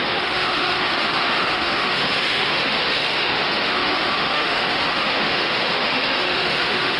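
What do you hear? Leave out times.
Tyre recycling production line running: rubber crusher mills and conveyors grinding and carrying crumb rubber, a loud, steady mechanical din.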